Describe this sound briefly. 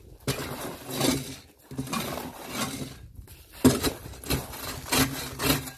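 Shovel blade chopping and scraping crusted ice and snow off a concrete slab.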